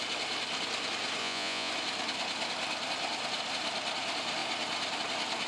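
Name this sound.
engine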